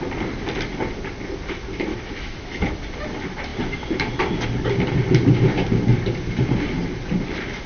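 Classroom background noise: low shuffling and rustling, with scattered small clicks and knocks.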